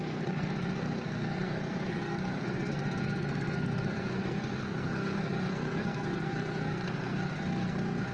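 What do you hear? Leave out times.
Outboard motor running steadily, pushing the boat under way.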